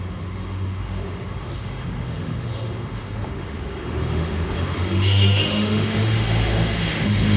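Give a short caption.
Street traffic rumbling.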